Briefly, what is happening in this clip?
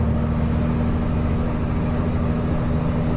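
Peterbilt semi truck's diesel engine running under way, heard from inside the cab, its low drone shifting in strength a few times. A faint high whine rises and falls above it.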